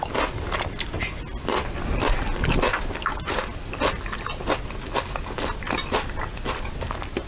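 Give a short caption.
Close-miked chewing of crisp raw yellow bell pepper.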